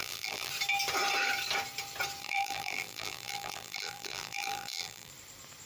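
Slotted spatula scraping and knocking against a metal pressure cooker while stirring a thick onion-spice masala, the pot giving a short ring at many of the knocks. The stirring stops about five seconds in.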